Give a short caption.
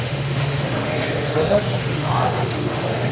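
Bull's hooves stepping on hard ground as it is led on a rope, under men's voices talking in the background and a steady low hum.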